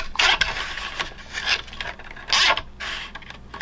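Nylon zip tie being pulled tight through its ratchet head in several short pulls, with fingers rubbing on the tie.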